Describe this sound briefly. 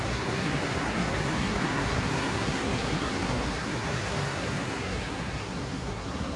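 Ocean surf breaking and washing up on a sandy beach.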